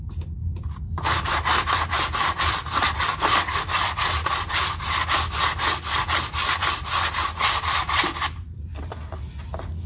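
Sandpaper on a hand sanding tool rubbing back and forth over hardened Bondo fiberglass filler on a sheet-metal rocker panel, in rapid scratchy strokes of about five a second. It starts about a second in and stops shortly before the end.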